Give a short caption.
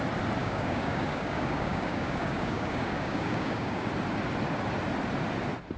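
Rushing water of a river waterfall and rapids: a loud, steady rush of white water.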